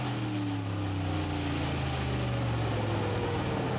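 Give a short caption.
Pro Mod Camaro's ProCharger-supercharged big-block Chevy V8 running very loud at full throttle on a drag pass.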